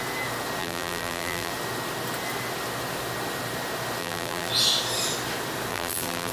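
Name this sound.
metal utensils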